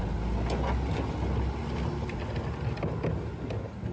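Peterbilt garbage truck's engine running steadily as the truck pulls forward, with a few sharp knocks and rattles.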